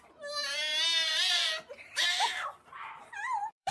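A small bulldog-type dog crying and screaming in long, wavering, almost human-sounding wails while being held and handled, then a couple of shorter warbling yelps. It is protest at being held, not pain: the dog is just very vocal.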